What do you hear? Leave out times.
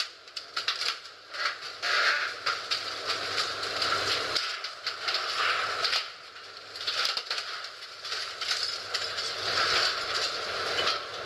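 Demolition excavator with a hydraulic sorting grab tearing apart a steel-framed building clad in metal sheeting: the engine runs under repeated crashes and clatter of sheet metal and steel frame being ripped and crushed.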